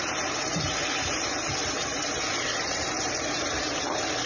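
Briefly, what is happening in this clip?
Chicken karahi gravy simmering and sizzling in a pan, a steady hiss.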